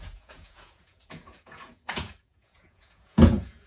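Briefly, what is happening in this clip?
Irregular knocks and clatter of an e-mountain bike being handled and set into a work stand.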